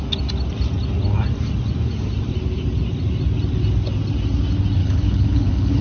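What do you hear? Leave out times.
Hands splashing lightly in shallow water over a steady low rumble.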